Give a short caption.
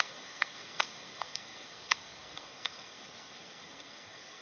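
Mora 510 carbon-steel knife cutting into a sycamore spoon blank: about a dozen short, sharp cuts at uneven intervals.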